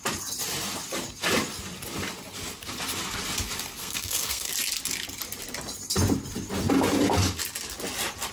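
Pokémon trading cards being handled and set down on a table mat, with light rustling and a few taps. A foil booster pack wrapper crinkles. A louder bout of handling knocks comes about five and a half to seven seconds in.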